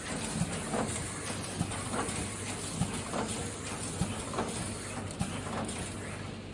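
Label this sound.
packing machine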